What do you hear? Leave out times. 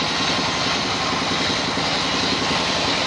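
Sawmill vertical band saw running steadily.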